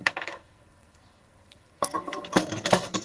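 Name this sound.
clamps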